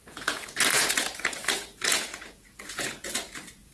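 Crinkling and clicking of a foil food pouch being handled, in a few irregular bursts, loudest about a second in.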